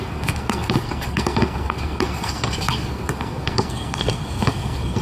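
Basketball dribbled on a hard outdoor court: a string of sharp, irregular bounces, a few a second.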